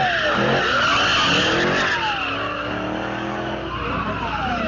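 Police siren wailing, its pitch sliding slowly up and down, over a steady hissing rush.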